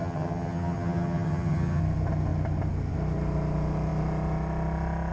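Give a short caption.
Motorcycle engine running under way on a soaked road, with steady road and wind noise.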